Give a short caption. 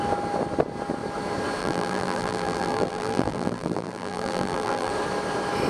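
Electric suburban trains at a platform: a Siemens Nexas set pulls in while another train stands by with a steady hum and whine.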